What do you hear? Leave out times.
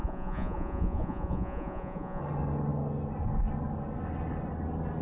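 A steady low engine drone.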